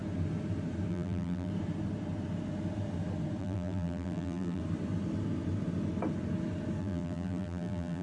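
Gas burner running under an enamelled cast-iron pot, a steady low rumble with a faint even hum, as the water left in the pot is heated off. A brief tick about six seconds in.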